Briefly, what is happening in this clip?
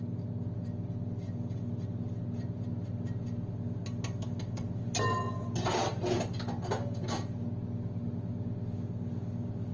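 Rasping, scraping strokes of hard cheese being grated and scraped at a wooden cutting board, with clatters of plates and utensils, over a steady low kitchen hum.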